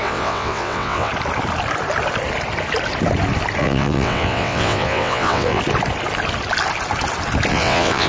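Shallow stream water running and splashing around hands as a fluid-bed gold trap box is pulled out of the current, with a sharp knock about five and a half seconds in. Near the end the splashing grows louder as the dripping box is lifted clear of the water.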